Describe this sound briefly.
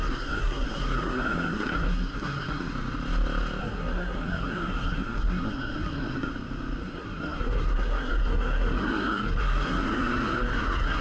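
Yamaha WR enduro motorcycle's single-cylinder four-stroke engine running under the rider, its pitch rising and falling as the throttle opens and closes on a rough dirt track.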